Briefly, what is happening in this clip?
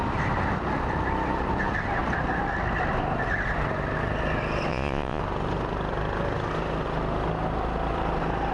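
Go-kart motor heard from onboard at racing speed, its pitch climbing and dropping repeatedly as the kart accelerates down the straights and slows for the corners, over a heavy rumble of the kart's running noise.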